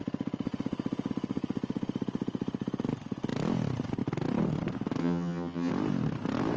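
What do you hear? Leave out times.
KTM 350 SX-F four-stroke single-cylinder motocross engine firing up on its first start and settling into a steady idle.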